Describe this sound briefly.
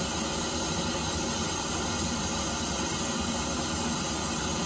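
Steady hiss of a forced blast of air and flame into glowing charcoal heating a clay crucible to melt gold.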